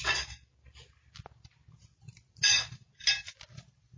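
A knife clinking against a plate: two sharp, short clinks about half a second apart, a little under three seconds in.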